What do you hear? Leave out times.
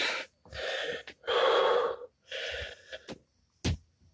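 A man breathing hard with exertion during push-ups.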